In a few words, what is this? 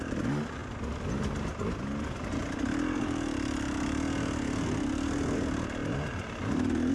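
dirt bike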